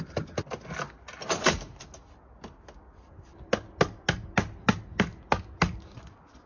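Wooden pull-out table on locked heavy-duty slide rails knocking and clacking as it is pulled and pressed down, with a quick run of sharp knocks in the middle.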